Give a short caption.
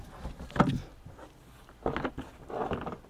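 A large plastic storage tote being handled and set up.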